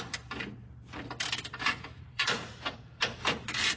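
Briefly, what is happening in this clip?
Hand tools working on metal fittings under a car's hood: irregular clicks, clinks and knocks of a wrench and hardware, coming in quick clusters with short pauses, over a steady low hum.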